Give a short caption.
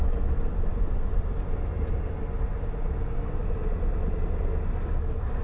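Scania R520 truck's V8 diesel engine running with a steady deep rumble of engine and road, heard inside the cab while driving.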